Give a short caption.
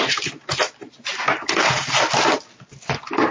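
Cardboard card boxes and foil card packs being handled: irregular crinkling, rustling and scraping as hands open a hockey card box and pull out its packs.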